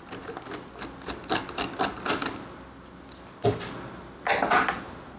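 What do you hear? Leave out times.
Small clicks and ticks of a precision screwdriver turning tiny screws inside an open MacBook Air.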